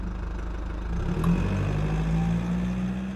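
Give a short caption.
Engine revving up, its pitch rising slowly as it swells in loudness.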